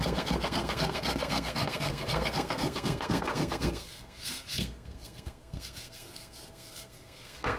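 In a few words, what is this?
hand plane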